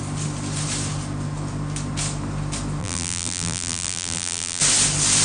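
Thin plastic carrier bag rustling and crinkling as clothes are handled and pulled in and out of it. A few short crinkles come first, then a louder stretch of rustling from about three seconds in until just before the end.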